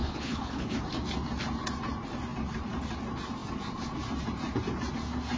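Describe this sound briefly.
Small boat's engine idling steadily, with repeated scratchy strokes of a stiff brush scrubbing a sea turtle's barnacle-covered shell.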